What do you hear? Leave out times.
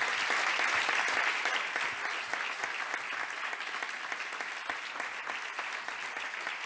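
Audience applauding.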